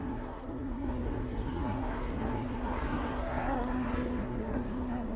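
A steady engine drone holding one even pitch over a low rumble.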